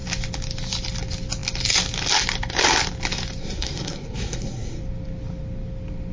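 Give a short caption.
Foil baseball card pack wrapper being torn open and crinkled by hand.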